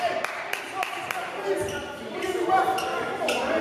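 A basketball dribbled on a hardwood gym floor: sharp, quick bounces about three or four a second, ending about one and a half seconds in. Players' voices are heard in the echoing gym through the rest.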